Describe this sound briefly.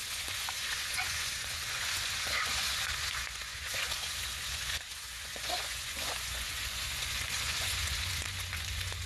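Pieces of bear-foot meat sizzling in a hot wok while a metal spatula stirs and turns them, with frequent clicks and scrapes of the spatula against the pan.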